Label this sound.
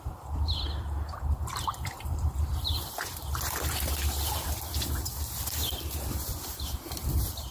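water splash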